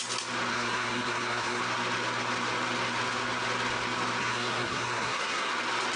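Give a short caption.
Electric soil shredder running with a steady motor hum.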